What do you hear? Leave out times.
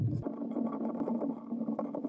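Ratchet wrench clicking as it turns the threaded spindle of a bushing press tool, drawing a new bushing into the control arm.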